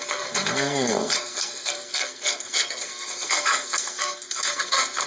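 Metal slotted spatula scraping and sliding across the bottom of a cast iron skillet, working under fried eggs to lift them, in short irregular scrapes and clicks.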